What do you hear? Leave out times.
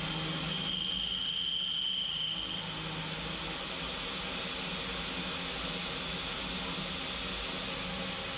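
Indexable-insert end mills milling metal on a Swiss-type automatic lathe: a steady, loud cutting and spindle noise over a low hum.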